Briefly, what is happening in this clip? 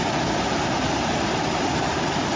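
Big Spring's outflow rushing as turbulent white water over rocks, a steady loud roar of water.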